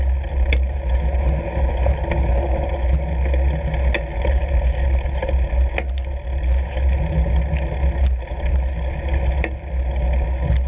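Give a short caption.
Fat bike riding over packed snow: a steady low rumble of the ride, with scattered sharp clicks and knocks from bumps in the trail.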